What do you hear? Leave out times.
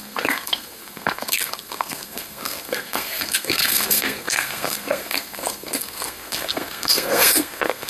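Close-miked chewing and biting of crisp pizza crust: irregular crunches and wet mouth clicks, one after another.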